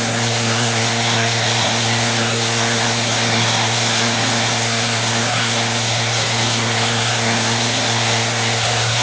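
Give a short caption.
Electric random orbital sander sanding a wooden board.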